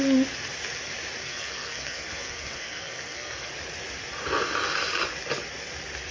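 Food sizzling in a stainless steel frying pan, a steady hiss, while pineapple juice is squeezed into it. About four and a half seconds in comes a louder rush of sizzling, followed by a couple of sharp clicks.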